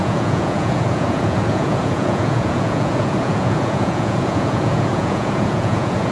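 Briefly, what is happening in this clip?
Steady rush of the Narmada river's flowing water, an even hiss with no breaks.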